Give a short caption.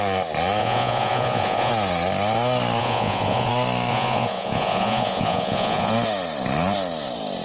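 Stihl 070 two-stroke chainsaw running at full throttle while ripping a log lengthwise, its engine pitch wavering up and down as the chain bites and frees in the wood.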